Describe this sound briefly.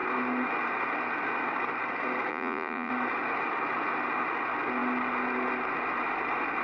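The Russian military 'buzzer' station UVB-76 on 4625 kHz, heard in upper sideband through an Icom IC-R8500 shortwave receiver.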